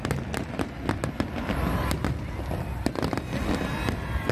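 Large aerial fireworks display: a dense, rapid string of sharp cracks and bangs from shells bursting overhead, over a steady low rumble.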